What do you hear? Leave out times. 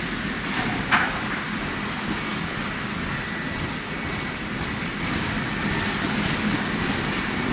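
Steady rumbling, rattling noise of heavy steel-bar handling machinery running on a forging line.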